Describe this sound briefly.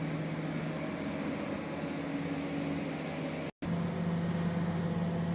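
Hitachi EX1200 hydraulic excavator running steadily under load, with its diesel engine and hydraulics working through a running test after the arm cylinder's seal kit was replaced.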